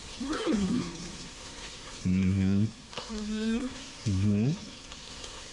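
Mackerel fillets sizzling in butter in a frying pan, a steady hiss. Over it a woman makes four short wordless voice sounds, the loudest about two and a half and four and a half seconds in.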